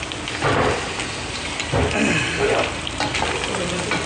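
Chicken, onion, garlic and pasta sizzling as they sauté in a nonstick frying pan, stirred with a wooden spatula, with many short clicks of the spatula against the pan.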